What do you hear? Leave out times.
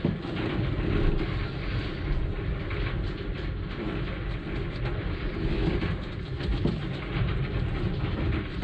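A small laminating roller worked over epoxy-wetted fibreglass mat on a boat's interior panel: a continuous low rumble with irregular knocks as the mat is consolidated.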